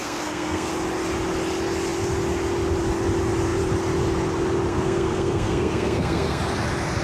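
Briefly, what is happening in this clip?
Electric unicycle riding on wet pavement in rain: a steady hiss of tyre spray and wind on the microphone.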